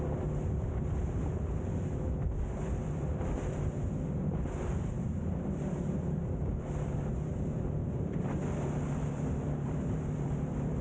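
Boat engine running steadily under way, with wind buffeting the microphone and the rush of sea water.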